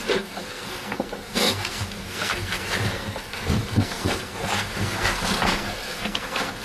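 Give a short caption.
People moving about in close quarters: irregular rustling with scattered clicks and knocks.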